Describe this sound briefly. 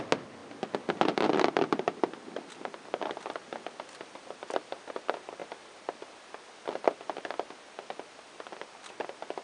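Fireworks display.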